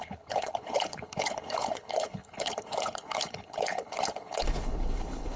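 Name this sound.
piglet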